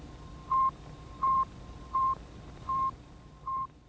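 Sputnik 1's radio beacon signal: a regular series of short, single-pitched beeps, about three every two seconds, six in all, growing gradually fainter.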